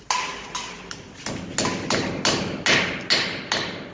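Hammer striking a steel drop-in anchor ('strong anchor') to drive it into a drilled hole in a concrete ceiling. There are about nine sharp knocks: two slower blows, then a steady run of roughly three a second.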